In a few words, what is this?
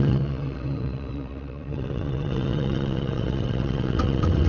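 engine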